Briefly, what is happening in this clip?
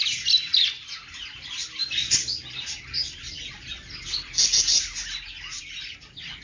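A group of budgerigars chattering and warbling together: a continuous, busy high twitter with louder squawks breaking through now and then.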